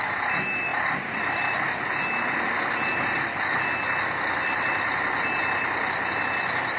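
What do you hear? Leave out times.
Diesel semi-truck with a loaded flatbed trailer reversing: its backup alarm beeps steadily at one pitch over the running engine.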